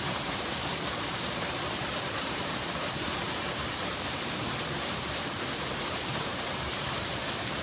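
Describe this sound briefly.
Waterfall spilling down a rock face and splashing onto rocks and a pool below: a steady, even rush of falling water.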